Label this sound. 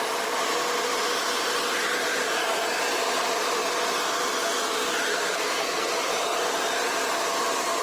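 hair dryer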